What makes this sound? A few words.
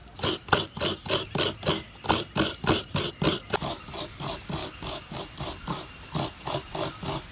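coconut scraper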